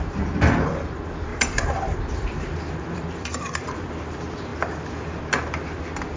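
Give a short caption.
Metal fork clinking and scraping against the side of a metal cooking pot at irregular intervals, about ten knocks in all, as pieces of boiled mutton are prodded to test whether they are tender. A steady low hum runs underneath.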